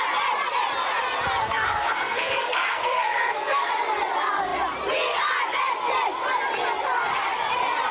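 A crowd of schoolchildren shouting together in protest, many voices at once without a break.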